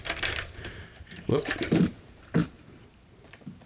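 Light clicking and rattling handling noise from a camera being lowered on its mount, with a couple of short, louder knocks about halfway through.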